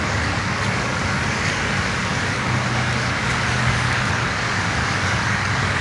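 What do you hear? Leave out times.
Steady traffic noise: cars driving past on a wet, slushy road, a continuous tyre hiss over a low engine hum, beginning a moment in.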